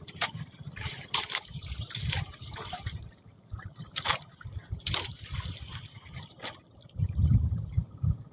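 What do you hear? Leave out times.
Seawater splashing and trickling around a small fishing boat, broken by many irregular sharp knocks and clatters.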